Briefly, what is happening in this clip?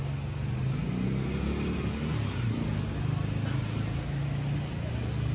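A vehicle's engine running with a low drone whose pitch shifts up and down.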